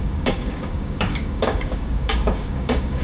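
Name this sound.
spatula stirring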